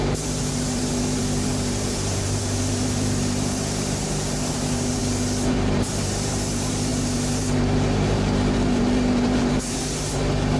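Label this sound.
spray gun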